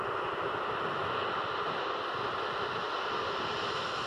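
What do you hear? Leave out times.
Surf from a rough sea breaking on a beach.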